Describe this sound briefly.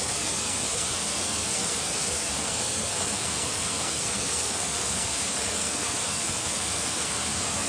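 Steady hiss of running water.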